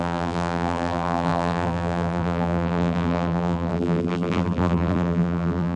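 An engine running with a steady low hum, its pitch stepping up about three and a half seconds in.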